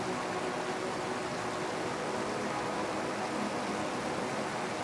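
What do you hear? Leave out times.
Steady rush of creek water pouring over the edge of a concrete slab bridge.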